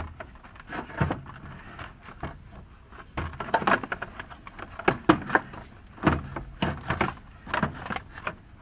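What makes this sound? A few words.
plastic cover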